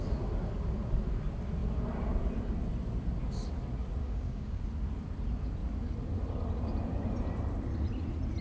Wuhle, Ahrensfelde, Deutschland - residential area, pond ambience
the river Wuhle near its source in Ahrensfelde, just beyond the city border of Berlin. The river is almost invisible here, no flow, just a few wet areas and ponds.
(SD702, DPA4060)
Ahrensfelde, Germany, 23 May 2015, ~16:00